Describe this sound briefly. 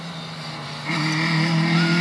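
Rally car engine running hard as the car comes along the stage.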